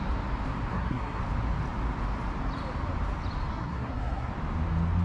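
City street traffic: a steady rumble of vehicles, with one engine growing louder about five seconds in and then rising in pitch as it speeds up. Voices of passers-by are mixed in.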